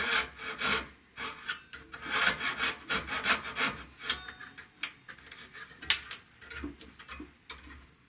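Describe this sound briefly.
Thin-bladed hand frame saw cutting walnut at a hand-cut dovetail joint, in rapid, even strokes.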